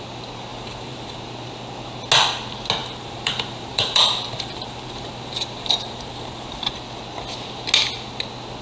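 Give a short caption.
Irregular sharp plastic clicks and snaps as a power bank's tightly latched plastic casing is pried apart by hand with a flat tool.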